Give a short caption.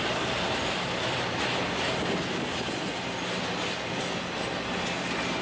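Intermodal freight cars loaded with highway trailers rolling past on the rails: a loud, steady wheel-and-rail noise.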